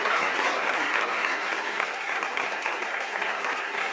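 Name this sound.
applause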